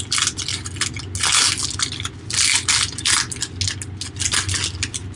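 A trading-card retail box and its foil pack wrappers being torn open and crinkled by hand: a run of irregular ripping and crackling, loudest about one and a half and two and a half seconds in, thinning out near the end.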